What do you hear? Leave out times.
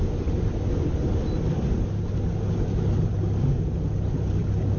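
Fishing boat's engine running under way, with wind on the microphone and water rushing past the hull.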